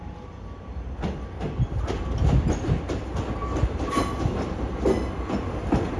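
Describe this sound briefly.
Keiyo Rinkai Railway diesel locomotive KD501 passing close at shunting speed.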